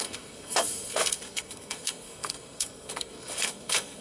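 Thin aluminum flashing sheet crackling and popping as it is pressed down and worked up under asphalt shingles: irregular sharp clicks, the loudest about a second in.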